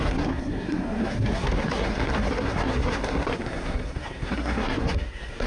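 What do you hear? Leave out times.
Mountain bike ridden fast down a dirt and rock forest trail: tyres rolling over the ground with many knocks and rattles from the bike, and wind buffeting the microphone.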